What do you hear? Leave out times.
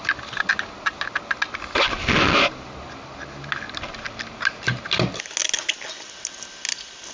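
Hands assembling a 3D-printed mini table saw: hard plastic parts, a steel shaft and small screws, washers and nuts clicking and clinking against each other and the tabletop. The handling goes on irregularly.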